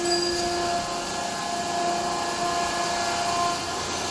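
Electric wood sawdust making machine running: a steady mechanical whirr with several held tones over a dense noisy rush. The lowest tone fades about a second in.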